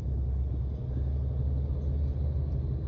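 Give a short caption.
Steady low rumble of a tour coach on the move, heard from inside the passenger cabin: engine and road noise while travelling along a highway.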